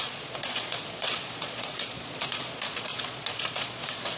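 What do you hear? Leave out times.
Many wooden sticks beating sun-dried bay laurel branches, a dense, irregular clatter of sharp cracks and dry rustling as the leaves are knocked off the branches.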